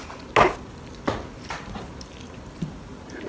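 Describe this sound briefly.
Chopsticks clinking against ceramic noodle bowls.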